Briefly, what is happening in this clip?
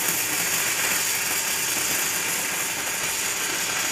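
Shielded metal arc (stick) welding with a 3/32-inch E6010 electrode on DC electrode positive, on mild steel plate with the mill scale left on: a steady, crisp arc crackle and hiss as the bead is run with a whip-and-pause motion.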